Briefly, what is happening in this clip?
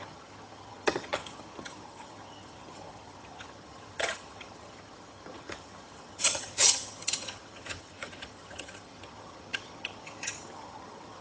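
Irregular plastic and metal clicks, knocks and rattles as a car radio head unit is worked loose and pulled out of a 2001 Citroën Xsara's dashboard.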